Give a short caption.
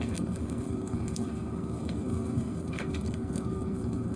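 Meat grilling on a wire mesh over glowing charcoal in a shichirin: scattered, irregular sharp crackles and pops over a steady low hum.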